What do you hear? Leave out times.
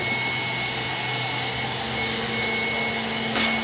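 Nagai 80 NCDT paper cutter running: a steady motor and blower hum, with a lower tone joining in now and then.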